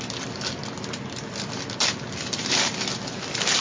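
Plastic Amazon poly mailer bag being pulled open by hand along its tear strip, crinkling with a few sharp rips and rustles, the loudest about halfway through and near the end.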